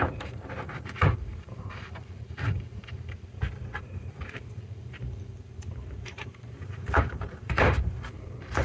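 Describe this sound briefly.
Irregular sharp plastic clicks and taps as small 3D-printed clips are pushed onto the edge of a 3D-printed plastic filter frame and handled on the bench.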